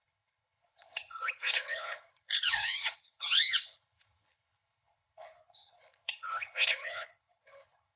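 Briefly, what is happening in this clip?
Indian ringneck parrot calling in shrill, warbling bursts.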